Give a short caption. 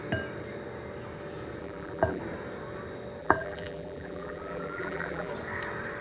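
A hand squishing and mixing thick, wet tandoori masala paste in a bowl.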